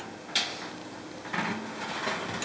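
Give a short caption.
Metal knocks and rattles from a kitchen oven's wire rack, tray and door as a steel knife blade is put in on the rack.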